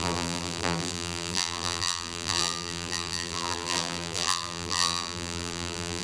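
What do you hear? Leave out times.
Single-tank conveyor dishwasher running: a steady hum with a hiss of water spraying inside the machine, and frequent clanks of pots and pans knocking in their racks as the conveyor carries them through.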